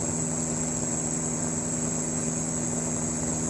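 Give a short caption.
Van's RV-7 light aircraft's piston engine and propeller droning steadily in flight, heard inside the cockpit, with a steady high-pitched whine above the drone.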